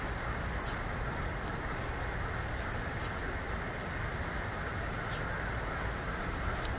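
Steady outdoor background hiss with four faint, sharp ticks spread through it.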